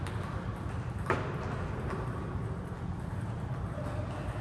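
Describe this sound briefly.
Table tennis balls striking paddles and the table: an irregular series of sharp ticks.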